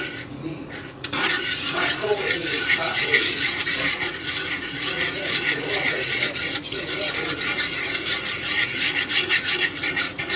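Runny scrambled eggs being stirred and scraped around a non-stick frying pan with a utensil: continuous rapid scratching, with a short pause about a second in.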